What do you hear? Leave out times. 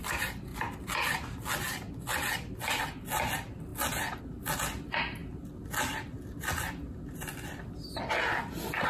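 Kitchen knife slicing shallots thinly on a plastic cutting board.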